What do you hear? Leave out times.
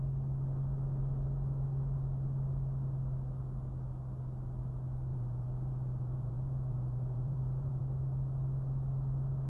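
Cabin noise of a Toyota FJ Cruiser cruising at about 45 mph.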